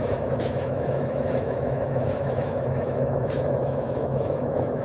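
Portable concrete mixer running steadily, with three brief sharp crunches of shovels biting into a gravel pile.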